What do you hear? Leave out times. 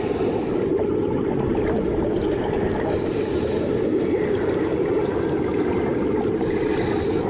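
Underwater ambience in a swimming pool, as heard with the ears under water: a steady, muffled low rushing of water, with faint scattered higher ticks.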